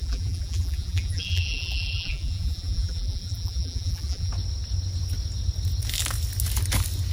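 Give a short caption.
Insects calling: a steady high-pitched drone.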